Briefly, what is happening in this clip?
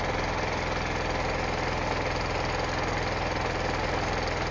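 A small wooden boat's engine running steadily under way, with water noise.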